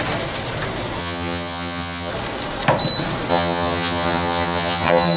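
Two short high beeps, each with a click, from the Cosori air fryer oven's control panel about two and a half and four and a half seconds in, as the oven is set and started; a faint steady hum lies underneath.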